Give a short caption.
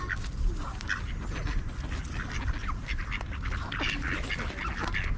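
A group of ducks quacking and calling, many short calls overlapping and scattered throughout, over a steady low rumble.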